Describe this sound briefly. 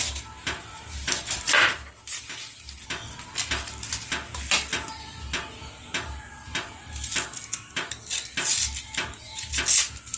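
Kitchen knife chopping garlic on a wooden cutting board: irregular knocks of the blade on the wood.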